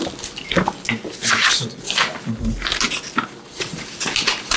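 Sheets of paper rustling as pages of a case file are handled and leafed through, in several short crackly bursts.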